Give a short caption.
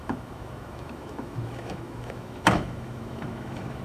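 Cab door of a 2006 GMC Sierra pickup being handled: a run of light clicks and rattles.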